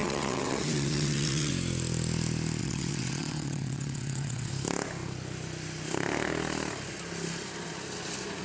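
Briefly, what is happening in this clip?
Speedway bike's 500cc single-cylinder engine running as it laps the track.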